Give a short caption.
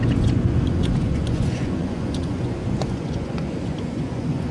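Light, scattered clicks and taps of a gloved hand handling parts and fittings in a forklift's engine compartment.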